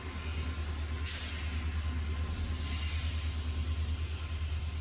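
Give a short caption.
Passenger train coaches rolling past close by.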